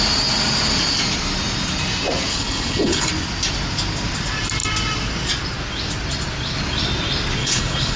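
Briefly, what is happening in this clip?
Metal clicks and ticks from a spanner working the bolt that fixes a steel tube handle to a platform scale's frame, over a steady traffic rumble.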